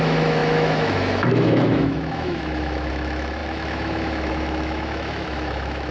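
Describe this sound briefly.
Skid steer diesel engine running steadily as the machine moves.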